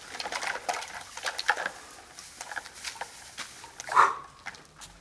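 Ice cubes tipped from a plastic bag into a plastic bowl: scattered clicks and rattles of ice along with plastic bag crinkling, then a louder short sound about four seconds in as the emptied bag is flung away.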